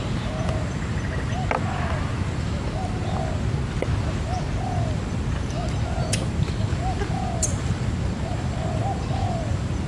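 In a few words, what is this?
animal calls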